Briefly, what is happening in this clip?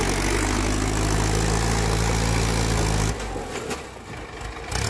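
Mahindra Arjun 605 tractor's diesel engine running hard, pulling two heavily loaded sugarcane trolleys.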